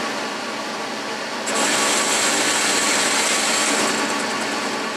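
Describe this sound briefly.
Boxford metal lathe running steadily with a motor and gear hum, the tool facing and skimming a spinning workpiece. Several louder stretches with a high hiss come as the tool cuts.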